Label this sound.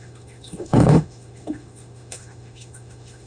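multitool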